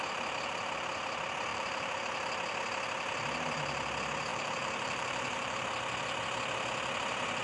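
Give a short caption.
Road traffic: cars and trucks idling and creeping along in a queue.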